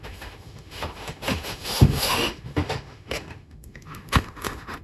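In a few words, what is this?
canvas handling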